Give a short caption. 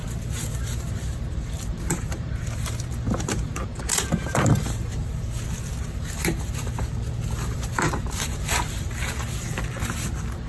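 Leatherleaf fern stems being pushed into a glass vase: rustling fronds with a handful of short, sharp clicks and knocks.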